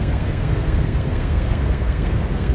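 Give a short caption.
Steady rush of high, swollen spillway water, with wind buffeting the microphone in a low, fluctuating rumble.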